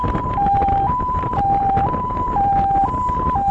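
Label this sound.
siren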